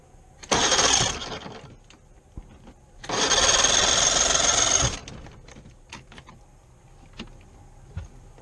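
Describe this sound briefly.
Mercury 90 two-stroke outboard being cranked by its electric starter in three short tries that don't catch.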